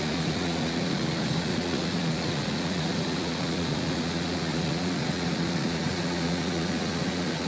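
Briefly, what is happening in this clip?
Steady drone of aircraft engines heard from inside the cabin: an unchanging hum with a faint high whine.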